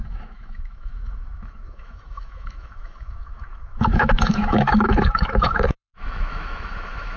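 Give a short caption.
Water splashing at the surface of a shallow river as caught eels and fish are handled in the water, with the microphone at or under the surface.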